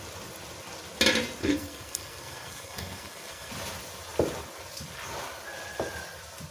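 Grated carrot halwa frying in oil in a wok, with a faint steady sizzle, stirred with a wooden spoon. There are two clattering knocks about a second in, and softer spoon knocks against the pan later on.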